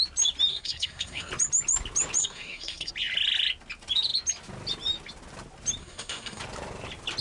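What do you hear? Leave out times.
A mixed aviary of small finches and canaries chirping and calling continually, many short high calls overlapping, with wings fluttering as birds fly between perches and nest boxes.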